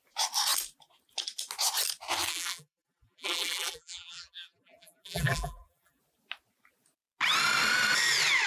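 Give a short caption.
A series of kitchen handling sounds: short clicks and taps of steel ring moulds, a tray and a bowl being handled.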